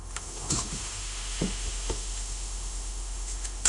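Baking soda fizzing as vinegar is poured onto it in a teaspoon: a hiss with a few light clinks of the spoon. Near the end, a sudden louder scraping and clinking as the spoon stirs it into kefir in a stainless steel bowl.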